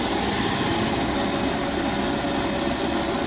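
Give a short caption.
Diesel engines of an asphalt paver and the tipper truck feeding it running steadily.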